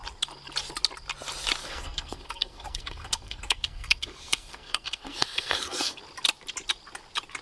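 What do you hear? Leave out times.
Ripe mango being bitten and chewed with the mouth close to the microphone: many quick, irregular wet clicks and smacks of juicy fruit flesh.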